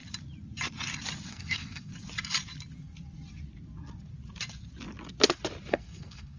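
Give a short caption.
A short-handled hoe scraping and chopping into dry, sandy soil in a run of quick strokes.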